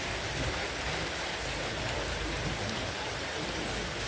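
Steady rain, an even hiss that keeps the same level throughout.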